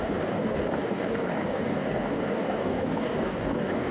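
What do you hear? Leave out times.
Steady bubbling and running water from aquarium filtration and aeration, heard close to the tank.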